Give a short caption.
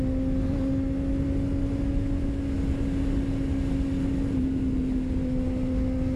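2009 Honda CBR600RR's inline-four engine with a Leo Vince exhaust, running steadily at cruising revs over a rush of wind noise.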